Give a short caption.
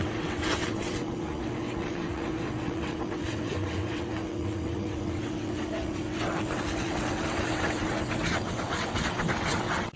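Pet blower dryer running steadily, a continuous rush of air over a constant motor hum.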